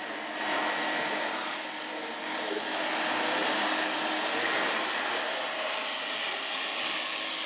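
Steady mechanical whirring and rattling of radio-controlled model construction machines, with a model excavator working its bucket over a loaded model dump truck. The sound swells about a second in and again midway.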